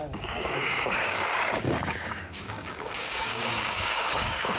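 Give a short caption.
Young elephant calf sucking milk from a large hand-held plastic feeding bottle: noisy sucking and slurping at the teat in stretches with short breaks.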